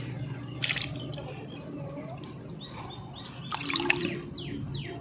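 Wet splashing and dripping as hands work a weed-tangled fishing net and pull a tilapia out of it, with short sharp sounds about a second in and again around four seconds.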